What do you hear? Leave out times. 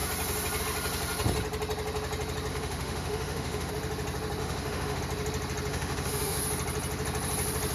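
Large sawmill band saw running steadily, its blade cutting lengthwise through a thick log slab that is being fed along the carriage.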